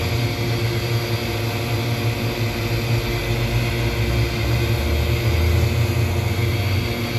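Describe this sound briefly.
Multirotor drone hovering, its propellers and motors giving a steady whirring hum made of several steady tones over a hiss.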